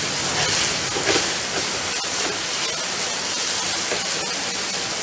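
Yellow noodles sizzling softly in a wok with a little prawn stock, stirred with a silicone spatula.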